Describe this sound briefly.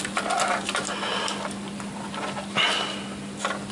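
Hands working a multi-core cable and small hand tools on a wooden bench: scattered clicks and small knocks.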